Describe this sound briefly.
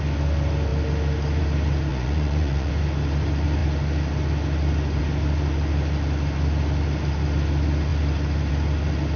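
Diesel engine of a stopped passenger train idling with a steady low hum, over the even hiss of heavy rain.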